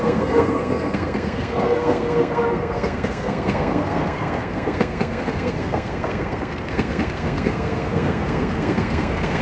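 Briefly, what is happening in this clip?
Freight train of grain hopper cars rolling past at close range: a steady rumble and clatter of steel wheels over the rails.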